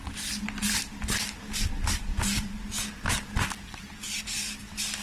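Alcohol-soaked paper wipe rubbed briskly back and forth over a paper book cover, giving a faint rhythmic rustle of a few strokes a second. The wiping lifts leftover glue smudge and smooths down the freshly glued cover.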